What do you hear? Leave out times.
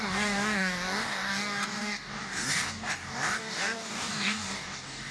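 Motocross dirt bike engines revving, their pitch wavering up and down, over a steady low hum.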